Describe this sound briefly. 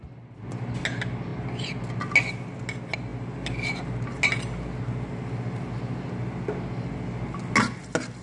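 A spoon knocks and scrapes against a small bowl and the wok as chopped garlic is tipped into a little oil in the wok.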